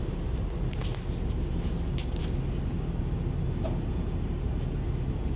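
Steady low rumble of heavy demolition machinery at work, with a few sharp knocks about a half and one and a half seconds in and again near the end.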